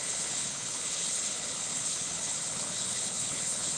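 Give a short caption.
Airbus H145 (EC145 T2) helicopter's twin turboshaft engines and rotors running up on the ground.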